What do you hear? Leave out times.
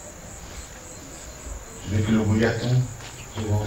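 Crickets chirring steadily with a high, fast pulsing trill.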